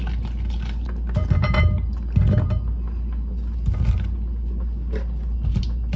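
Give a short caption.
Wooden spoon clicking and scraping against a glass mixing bowl as sliced cucumbers and onion are tossed in a gochujang-based dressing.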